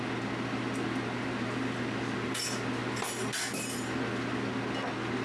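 A metal utensil clinking against a cooking pot a few sharp times, clustered about two and a half to three and a half seconds in with one more later, while flour goes into the melted butter and onions for a roux. A steady hum runs underneath.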